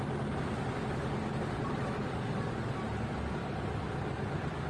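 Car engine and road noise heard from inside the cabin as the car drives slowly: a steady low hum.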